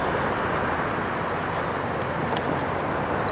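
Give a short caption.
Two DXB-class diesel-electric locomotives working hard up a steep grade, a steady engine rumble that slowly grows louder as the train approaches.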